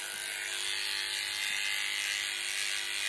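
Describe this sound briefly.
Cordless electric pet clipper running at a steady pitch as its blade shaves through a Persian cat's matted coat: a constant, even hum.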